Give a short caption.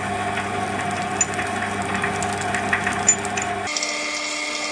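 Sieg C3 mini lathe running with a steady motor hum while a drill bit in the tailstock chuck drills a small brass workpiece.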